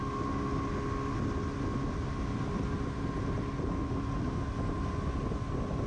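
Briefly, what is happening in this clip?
Twin 200 hp Evinrude E-TEC two-stroke outboards running steadily at speed with a constant drone, under wind buffeting the microphone and water rushing from the wake.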